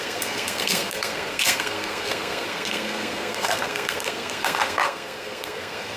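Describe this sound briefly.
Lipstick tubes clicking and tapping as they are picked up and set down while being sorted into a drawer organizer: many light, irregular clicks.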